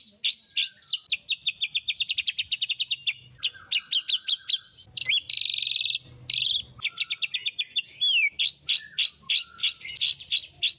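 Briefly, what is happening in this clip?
White-rumped shama singing.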